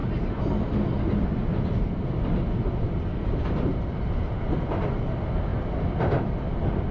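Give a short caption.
Electric train running at speed, heard from the driver's cab: a steady rumble with repeated clacks as the wheels cross rail joints.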